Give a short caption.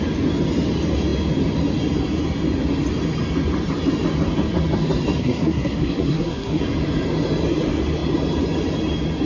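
Freight train of empty oil tank cars rolling past, a steady rumble of steel wheels on the rails.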